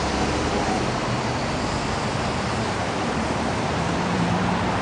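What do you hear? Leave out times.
City street traffic on wet pavement: a steady wash of tyre and engine noise from passing cars.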